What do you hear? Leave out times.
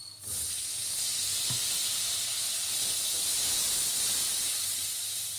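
Onion and spice masala sizzling loudly in hot mustard oil in a kadhai as it is stirred and fried.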